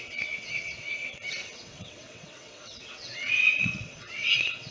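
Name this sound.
birds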